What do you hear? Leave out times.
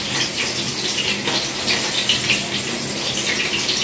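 Soft, wet squelching and crackling of minced meat being pressed and squeezed by wet hands around a metal kebab skewer, over a faint steady hum.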